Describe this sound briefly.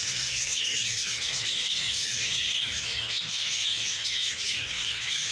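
A flock of budgerigars chattering together.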